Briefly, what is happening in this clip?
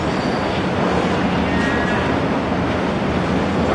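A Boeing Jetfoil's machinery running steadily during a fire pump test: a constant low drone under a loud even rush of churning water.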